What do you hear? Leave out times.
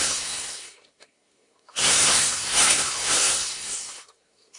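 Power drill boring holes through a steel tube, the perforated inner core of a motorcycle exhaust silencer.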